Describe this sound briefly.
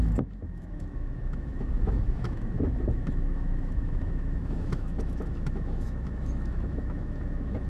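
Car on the move.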